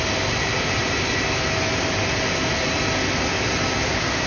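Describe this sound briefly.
Fluidized-bed sawdust dryer plant running: loud, steady machine noise from its industrial fans and hot-air ducting.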